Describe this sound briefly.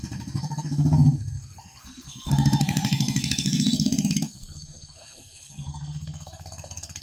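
Motorcycle engine running while the bike is ridden, with an even pulsing beat.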